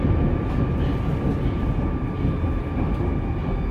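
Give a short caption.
Moskva-2020 metro train running and slowing as it pulls into a station, heard from inside the car: a steady rumble with a faint steady high tone, fading gradually.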